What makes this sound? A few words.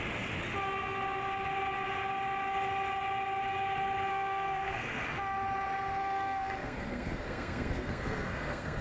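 train horn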